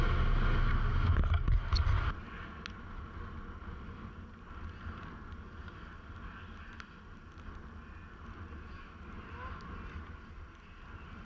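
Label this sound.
snowmobile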